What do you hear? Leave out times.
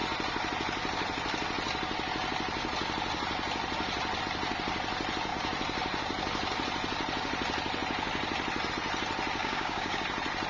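Single-cylinder diesel engine running steadily with a rapid knocking beat, driving a circular saw that rips a log lengthwise.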